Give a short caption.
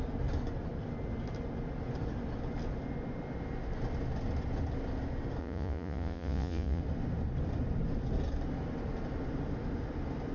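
Inside a Scania K280UD bus: its Scania DC9 five-cylinder diesel running hard under full throttle on an uphill climb, a loud, steady low drone.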